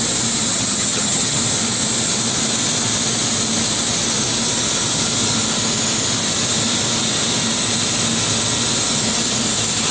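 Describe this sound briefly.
Steady, unbroken industrial machinery noise: a loud hissing roar over a low hum, with a few faint steady tones.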